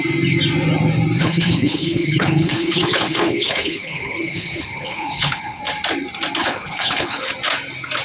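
Sharp metallic clicks and clinks of a long steel tool working the gearshift mechanism of an opened motorcycle engine, over a steady low hum that fades about halfway through.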